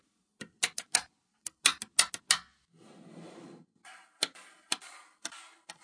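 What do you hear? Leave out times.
Small magnetic balls clicking and snapping together in irregular runs of sharp clicks, with a few stretches of duller rattling between them.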